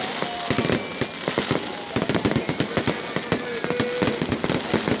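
Aerial fireworks shells bursting in a rapid, unbroken string of bangs and crackles, many reports a second.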